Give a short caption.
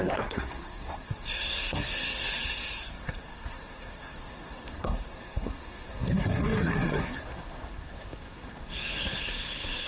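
Scuba diver breathing through a regulator underwater.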